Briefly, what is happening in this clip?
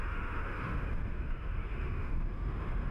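Jet engines of a Boeing 737-800 airliner running with a steady rushing roar as the plane moves along the runway, under a heavy low rumble.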